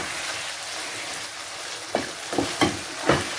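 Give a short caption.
Potatoes in oil and masala sizzling steadily in a pan while a wooden spoon stirs them, with several short scrapes and knocks of the spoon against the pan.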